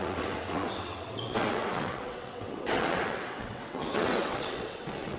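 Squash ball being struck with rackets and smacking off the court walls during a rally: four sharp cracks about a second and a half apart, each echoing around the enclosed court.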